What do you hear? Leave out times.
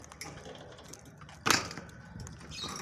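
Budgerigars chattering in short scattered chirps while feeding at a seed tray.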